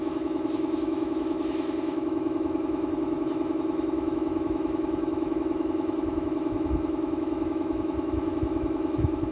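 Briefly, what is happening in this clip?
A motor running with a steady, unchanging hum.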